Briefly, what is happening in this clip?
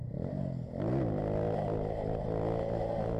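Grom-clone mini motorcycle's small single-cylinder engine revving hard under throttle.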